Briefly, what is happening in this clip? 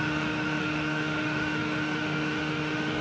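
Horizontal Francis water turbines and their generators running steadily: a constant hum made of several fixed tones over a rushing noise of water and cooling air.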